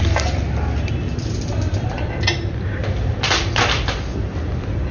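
Scattered metallic clicks and clinks of hand tools on air-suspension fittings, the loudest a little under three and a half seconds in, over a steady low hum.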